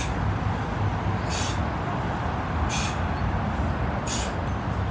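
A person breathing out hard in short hisses, about one every second and a half, in time with the reps of a bodyweight core exercise, over a steady low rumble.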